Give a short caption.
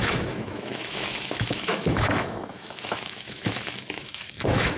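Hands crushing and crumbling reformed gym chalk.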